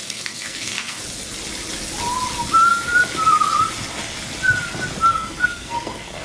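Bath tap running, filling the tub with a steady rush of water. About two seconds in, a person starts whistling a short tune of clear single notes over it.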